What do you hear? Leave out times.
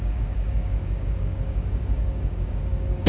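A large container ship passing close by: a steady low rumble.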